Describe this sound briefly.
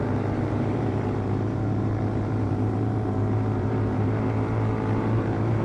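Suzuki GSX 150's single-cylinder engine running through a Pro Liner Short aftermarket exhaust while riding at a steady pace.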